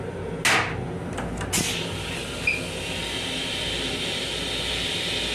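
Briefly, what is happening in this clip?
Stainless-steel toilet on a Long Island Rail Road M7 railcar flushing.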